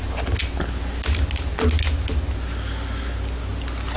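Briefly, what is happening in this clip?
Eating fast food close to the microphone: soft chewing, with scattered sharp clicks and crinkles from handling the food and its paper wrappers.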